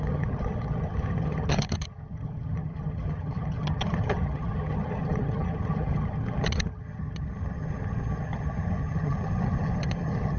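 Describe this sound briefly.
Wind rushing over a bicycle-mounted action camera's microphone at racing speed, a steady low rumble mixed with road-bike tyre noise on asphalt.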